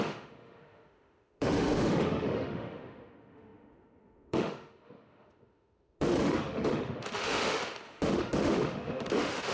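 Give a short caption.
Riakeo Night Stalker 199-shot firework compound cake, with 20, 25 and 30 mm tubes, firing continuously.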